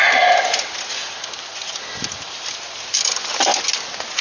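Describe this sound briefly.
Irregular sharp clicks and light taps of a brake line being handled and fed through a car's wheel well.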